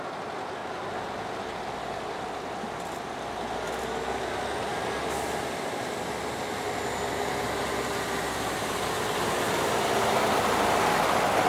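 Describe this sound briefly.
Heavy-haul truck tractor units towing Shinkansen cars on multi-axle trailers pass slowly, engines and tyres running.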